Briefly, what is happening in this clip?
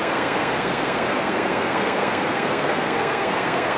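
Whitewater rapid rushing over and around granite ledges: a steady, unbroken rush of churning river water.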